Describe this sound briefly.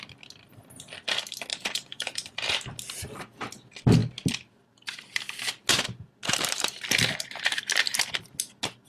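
Plastic packaging of a pack of miracle berry tablets crinkling and tearing as its seal is broken by hand, in many irregular crackles.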